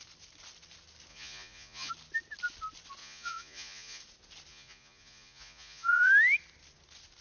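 A person whistling to the dogs: a few short whistled notes, then a few seconds later one loud, rising whistle, over the crackle of footsteps in dry fallen leaves.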